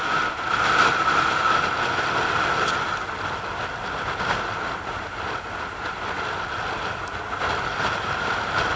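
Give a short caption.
Rough sea surging and breaking against rocks.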